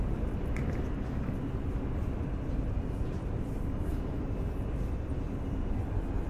Gare de Lyon, Paris, France - Gare de Lyon station
Taking the train in the Paris station 'Gare de Lyon'.
27 December 2016, 17:50